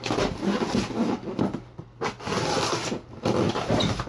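Styrofoam shipping box being cut free of its packing tape with a small knife and pulled open. Irregular rubbing and scraping of tape and foam, with sharp clicks about half a second and one and a half seconds in.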